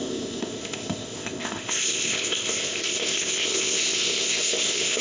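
Chopped onion, garlic and green chilli sizzling in hot ghee in an aluminium pressure cooker while a steel ladle stirs and scrapes them. The sizzle starts about one and a half seconds in and grows louder, with light clicks of the ladle against the pot.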